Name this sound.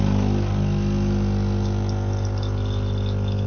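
espresso machine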